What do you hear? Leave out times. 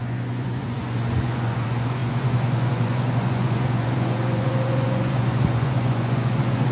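Two high-velocity floor fans, a Lakewood HV-21T and a Lasko H20301, running.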